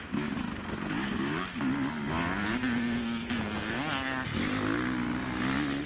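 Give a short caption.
Enduro dirt-bike engines revving up and down as several bikes pass in turn, the pitch rising and falling with throttle and gear changes.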